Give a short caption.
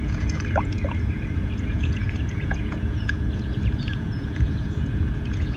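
Domestic ducklings dabbling their bills in shallow muddy water: faint small splashes and wet clicks.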